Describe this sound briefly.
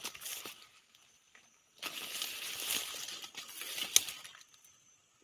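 Leaves and stems rustling and crackling as someone pushes through dense undergrowth, in three bursts with scattered sharp clicks.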